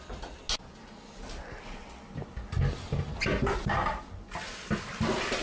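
A few scattered knocks and clinks from pots and utensils being handled at a kitchen stove: one sharp click, a short cluster of clatter about halfway through, and another click near the end, with quiet between.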